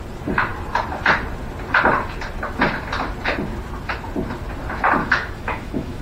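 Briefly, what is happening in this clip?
Light clicks and knocks of things being handled on a table, a dozen or so at irregular intervals, faint and distant.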